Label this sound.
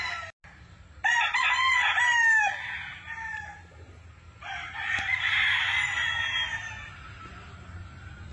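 rooster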